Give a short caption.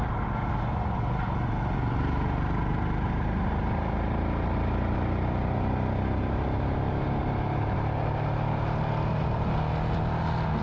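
Royal Enfield Himalayan's 411 cc single-cylinder engine running under way at a slow, steady pace, its note shifting up and down a few times with the throttle.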